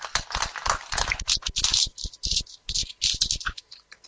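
Dense, irregular clicking and rustling close to the microphone, with no speech.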